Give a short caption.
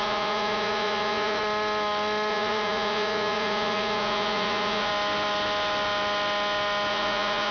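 Fuel-burning engine of a radio-controlled aerobatic model plane running in flight, a steady, even drone heard from on board the model.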